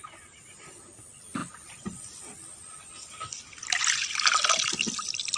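Water trickling and dripping around a wooden dugout canoe on a river. A few faint drips come first, then a denser splashing trickle from about three and a half seconds in.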